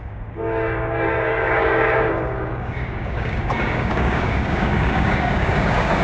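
Norfolk Southern freight train's diesel locomotives sound a multi-note air horn for about two seconds, starting just under half a second in. The lead units then run past with a building rumble of engines and wheels on rail.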